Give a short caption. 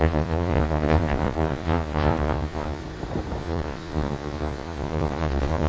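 Sea-Doo Switch pontoon boat under way: wind buffeting the microphone in irregular gusts over water rushing past the hull, with the engine itself running quietly.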